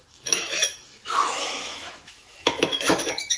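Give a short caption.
A master cylinder being bench bled by hand: the piston is pushed in and let back out again and again, giving a run of small clicks and short high squeaks, with a couple of longer noisy stretches as fluid and air are forced through the clear bleeder tubes back into the reservoir.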